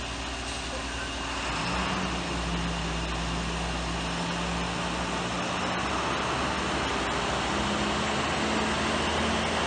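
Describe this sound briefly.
Delivery box truck's engine idling with a steady hum.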